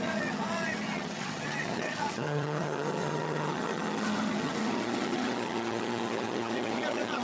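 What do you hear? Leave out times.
Speedboat engine running under way, close up from aboard, with water rushing in the wake.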